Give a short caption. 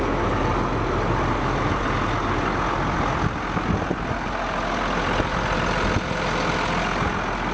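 Ford LNT8000 vacuum truck's diesel engine running steadily.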